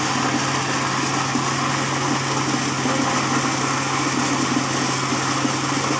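An engine-driven corn sheller with a double suction blower running steadily while cobs are fed in. It makes a constant hum with a dense rattle of kernels being stripped and blown through the machine.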